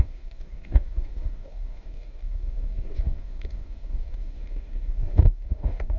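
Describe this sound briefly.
Muffled underwater sound of water and the swimmer's movement.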